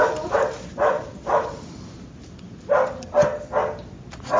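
A dog barking: about eight short barks in two bunches, with a pause of over a second between them.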